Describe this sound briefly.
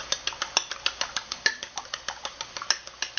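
Diced onion, carrot and ground meat sizzling in an electric pot, with a steady frying hiss.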